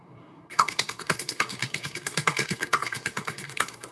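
Wire whisk beating raw eggs in a glass mixing bowl, its wires clicking rapidly against the glass, starting just under a second in.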